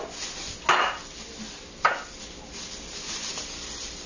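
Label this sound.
kitchen utensils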